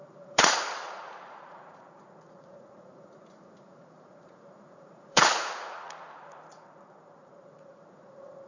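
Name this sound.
pistol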